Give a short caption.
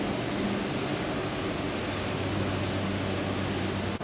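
Steady wind and low machinery hum on the open deck of a cruise ship, with faint passenger voices.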